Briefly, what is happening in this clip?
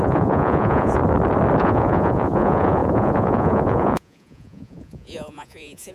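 Strong wind buffeting a phone's microphone on an open shoreline.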